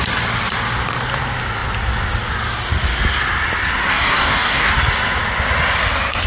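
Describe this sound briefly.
Gas-powered skateboard riding along an asphalt path: a steady low rumble of its small engine and wheels on the pavement, with wind on the microphone and a few sharp clicks.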